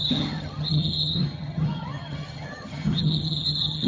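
Marching band whistle blown in loud, shrill blasts: a short one about a second in and a long one starting near the end, over a drum cadence with low bass drum hits about twice a second and crowd voices.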